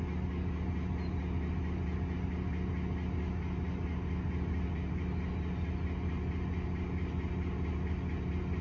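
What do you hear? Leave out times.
VRE diesel-electric passenger locomotive's engine running at a steady speed, a constant low drone with a steady pitch.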